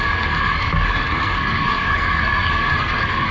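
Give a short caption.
A steady high drone of insects, in two close pitches.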